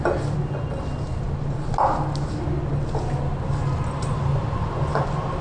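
Hand tossing spice-coated raw potato sticks in a glass mixing bowl: faint squishing with a few light knocks against the glass, the sharpest about one and a half seconds in.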